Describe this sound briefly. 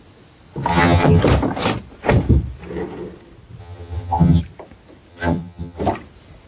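Fishing net being hauled in by hand over the side of a small boat: wet netting rustling, water dripping and splashing, and scattered knocks.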